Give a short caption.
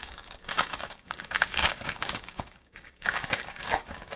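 Foil trading-card pack wrapper being torn open and crinkled by gloved hands.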